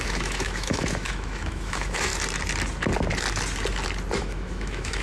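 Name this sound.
plastic bag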